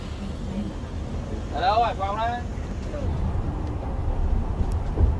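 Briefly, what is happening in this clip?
Coach bus engine and road noise heard from inside the cabin.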